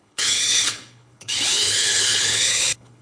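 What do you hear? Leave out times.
Cordless drill-driver whirring in short runs as it drives an outlet's mounting screws into the electrical box.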